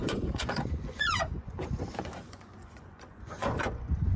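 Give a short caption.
A pickup truck door being opened and the hood release pulled inside the cab: a string of sharp latch and lever clicks and clunks, with low handling rumble between them.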